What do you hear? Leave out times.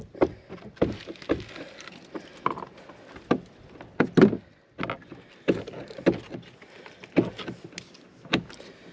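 A chisel is driven into and levered against old double-diagonal wooden hull planks, giving repeated sharp knocks and cracks of wood.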